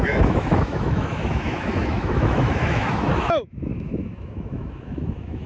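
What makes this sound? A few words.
wind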